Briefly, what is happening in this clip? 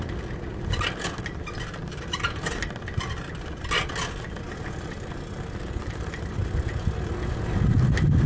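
Outdoor ambience: an uneven low rumble that swells and fades.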